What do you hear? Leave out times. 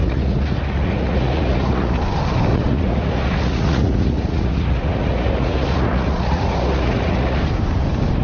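Heavy wind buffeting on the microphone during a fast descent on the snow, with the hiss of edges carving through snow swelling and fading with each turn.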